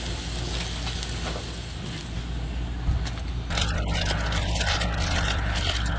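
A steady low hum throughout, with crinkling aluminium foil from about three and a half seconds in as the foil around a cooked ear of sweet corn is unwrapped.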